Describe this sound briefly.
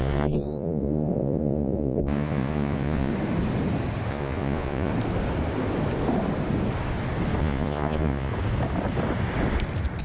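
Whitewater rapids rushing loudly around a kayak, heard close up on a body-mounted action camera.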